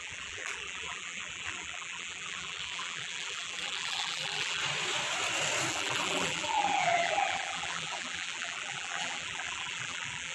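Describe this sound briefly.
Steady background road-traffic noise.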